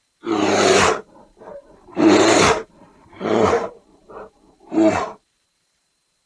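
Bear vocalizing: four deep calls over about five seconds, each under a second, with fainter short sounds between them, then a pause.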